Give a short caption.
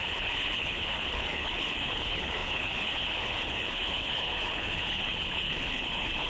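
Freight train of covered wagons behind a class 380 electric locomotive rolling past at close range.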